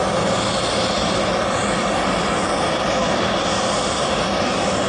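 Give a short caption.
Aircraft engine running steadily: a loud, unchanging drone with a few held tones over a dense rush of noise.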